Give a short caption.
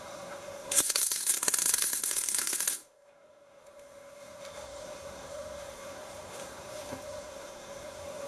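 Electric arc welding on steel engine mounts on a car chassis.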